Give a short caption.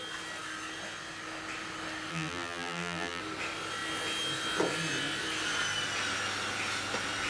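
Hands-on work on a scooter in a repair workshop: scattered clicks and knocks of plastic body panels and parts being handled, over a steady machine hum.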